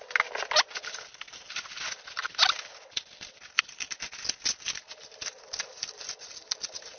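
Plastic bags and bubble wrap crinkling and crackling irregularly as they are handled and pulled open. A couple of sharper crackles come about a half and two and a half seconds in.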